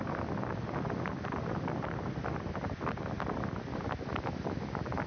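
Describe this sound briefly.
Strong typhoon wind buffeting the microphone over heavy surf breaking on a rocky shore. It is a loud, unbroken rush with many short crackles from the gusts.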